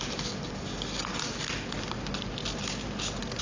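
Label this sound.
paper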